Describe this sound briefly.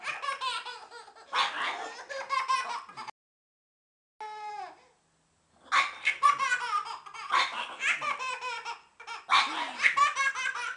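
Baby laughing in long runs of high-pitched belly laughs, broken by a few brief silences.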